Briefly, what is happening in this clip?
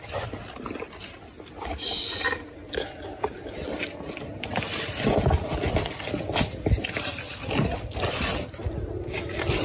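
Komodo dragon swallowing its prey whole.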